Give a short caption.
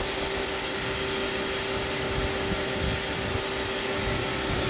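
Pressure washer running steadily, its water jet spraying across wooden deck boards in a constant hiss with a steady hum underneath.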